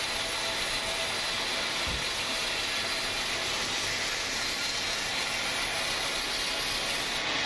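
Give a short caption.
Large band sawmill running steadily, its blade cutting a teak log.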